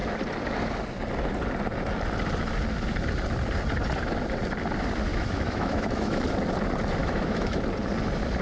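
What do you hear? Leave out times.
Vehicle running while riding, with rushing wind noise.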